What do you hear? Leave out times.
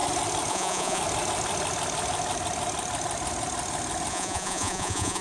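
2008 Honda Accord 3.5-litre V6 idling with a rapid, really loud ticking from the top of the engine, the cause unknown to the owner; some suggest it needs a valve adjustment.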